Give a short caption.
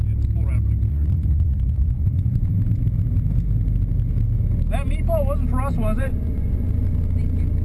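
Supercharged four-cylinder engine of a Lotus Elise SC heard from the cockpit. Its revs rise and fall as the car brakes and slows.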